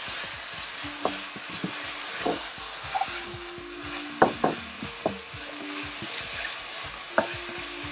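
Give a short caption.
Sliced peppers, onions, carrots and tomatoes with chili paste sizzling in a hot non-stick pan as a plastic spatula stirs them. There is a steady frying hiss, broken by a few sharp clicks where the spatula knocks the pan.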